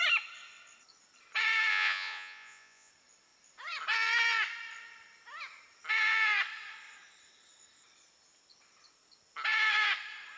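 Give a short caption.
Red-and-green macaw (Ara chloropterus) squawking.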